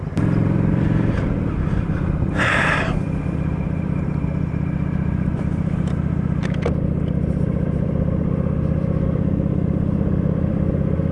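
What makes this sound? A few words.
motorcycle engine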